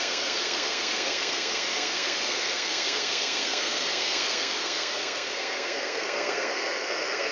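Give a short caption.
Steady rush of a fast-flowing river over rocks, an even hiss with no distinct events.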